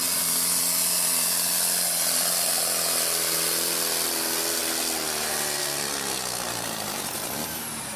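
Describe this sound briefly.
Diesel pulling-tractor engine at full throttle dragging the sled.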